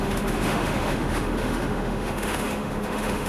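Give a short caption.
Inside a city route bus as it drives in traffic: the engine and drivetrain run with a low rumble, and a whine rises and falls in pitch as the bus speeds up and slows.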